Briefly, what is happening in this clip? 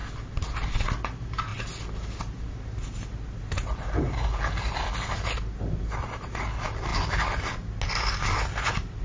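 Pressed eyeshadow being scraped and crumbled out of a makeup palette's pans with a small tool: scratchy scraping in spells.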